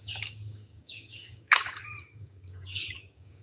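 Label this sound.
water splashing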